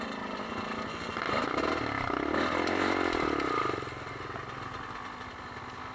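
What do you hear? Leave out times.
Trail motorcycles picking their way over rough ground, their engines revving up in short bursts with sharp knocks and clatter, between stretches of low, steady running.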